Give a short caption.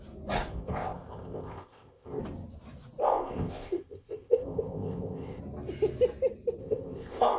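Dogs barking.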